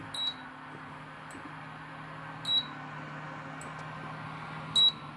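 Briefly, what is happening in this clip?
Induction cooker's power board ticking while it shows error E0.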